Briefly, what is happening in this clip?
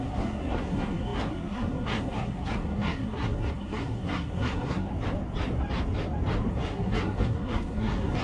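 The Stephenson's Rocket replica steam locomotive and its carriage running along the track, a steady rumble with a regular beat.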